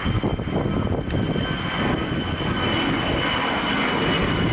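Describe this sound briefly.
Airbus A320-family airliner's twin jet engines at takeoff power during climb-out: a loud, steady rumble with a faint high whine slowly falling in pitch.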